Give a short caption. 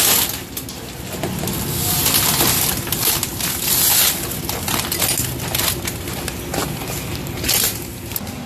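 Dry grass, leaves and loose debris rustling and crunching as they are pulled up and shifted by hand, with scattered knocks and clatter of loose objects being moved.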